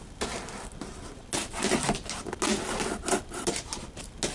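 Folding knife cutting the packing tape along the top of a cardboard box, a run of irregular scrapes and clicks with a few sharper ones about one and a half and two and a half seconds in.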